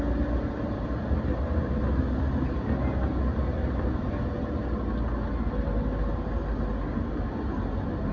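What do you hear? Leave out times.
Motorcycle riding along at a steady pace: a continuous engine note that shifts slightly in pitch, under a steady rush of road and air noise.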